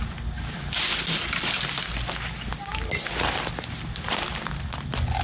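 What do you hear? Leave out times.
Footsteps in flip-flops through dry leaf litter and twigs: irregular crunches, snaps and clicks, some sharper than others.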